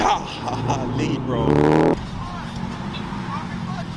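Cars driving slowly past on the street, their engines running at low speed; a steady low engine hum carries through the second half.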